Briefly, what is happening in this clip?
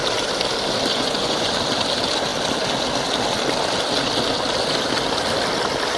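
A small spring stream pouring in a thin cascade over a low ledge of earth and stones and splashing steadily into a foamy pool below.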